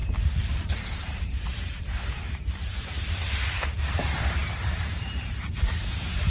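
Bristles of a wide deck-oiling brush rubbing over hardwood deck boards, a soft steady hiss, with a low rumble underneath.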